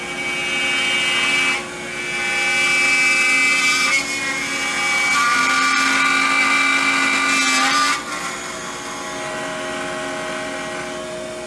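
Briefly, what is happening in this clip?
CNC trim router spinning a 1/4-inch roughing end mill at a steady pitch while it mills a 3/4-inch-deep pocket in sinker mahogany at 80 inches per minute.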